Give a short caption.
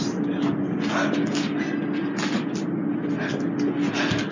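Dover traction elevator running in its hoistway, heard from the landing: a steady low hum with a held tone and scattered short knocks and rattles as a car approaches.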